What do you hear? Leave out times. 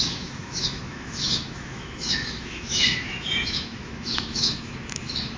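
Small birds chirping.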